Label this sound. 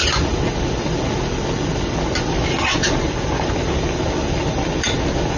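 spoon and pot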